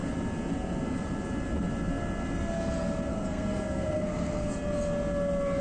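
Steady low rumble inside a moving passenger train's carriage as it rolls along the platform, with a faint whine that slowly falls in pitch over the second half.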